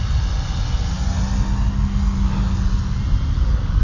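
Electric RC aerobatic plane's brushless motor and 16x7 propeller whining as it flies at a distance, the pitch drifting slowly as it passes. A steady low rumble of wind on the microphone runs under it.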